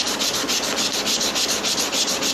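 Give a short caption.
Sandpaper rubbed by hand on a metal bracket: quick back-and-forth scratching strokes that scuff the old paint off down to bare metal.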